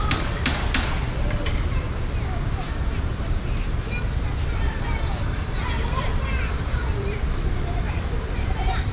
古莊公園, Taipei City - in the Park
in the Park, Child, Construction sound